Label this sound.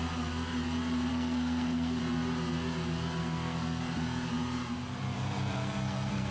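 drone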